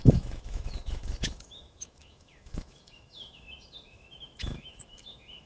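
A small bird attacking a trail camera: a quick run of close knocks and bumps against the camera, then rapid chirping calls broken by two more knocks.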